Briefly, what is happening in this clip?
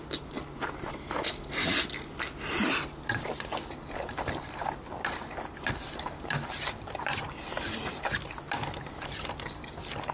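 A person eating noodles and beef close to the microphone: steady wet chewing and biting, with several slurps of noodles and many small clicks throughout.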